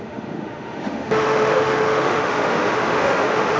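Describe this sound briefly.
Engine of a crowded river car ferry running with a steady hum.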